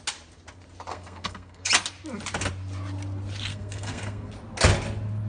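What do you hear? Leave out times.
Door handles and a lock being worked and doors opened: a run of clicks, rattles and knocks.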